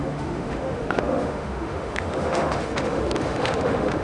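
Outdoor street ambience: a steady low hum and rumble, with scattered short clicks and rustles of the camera being handled and moved close to the ground.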